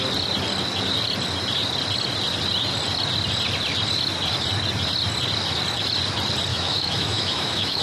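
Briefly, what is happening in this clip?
Crickets chirping in a steady high-pitched chorus.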